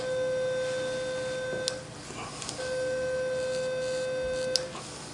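Activation tone of an Ellman radiofrequency surgery unit: a steady mid-pitched beep sounds twice, each time for about two seconds, with a click as it starts and stops. The tone signals that the pin electrode is energised and cutting tissue.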